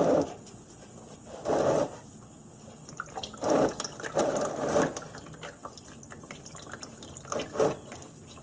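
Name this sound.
oil dripping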